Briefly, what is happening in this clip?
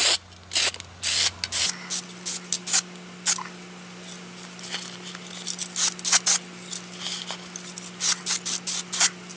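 Aerosol spray can of matte black paint sprayed onto an alternator pulley in many short bursts.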